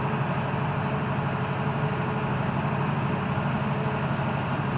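Crickets chirping steadily, about three chirps a second, over a steady low hum.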